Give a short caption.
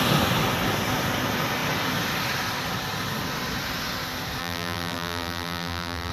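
A railway maintenance-of-way track machine rolls past on the rails with its engine running.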